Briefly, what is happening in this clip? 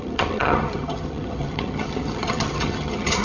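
Felt-tip marker writing on notebook paper, faint, with a few louder taps and clicks now and then.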